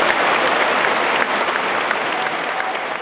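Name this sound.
applause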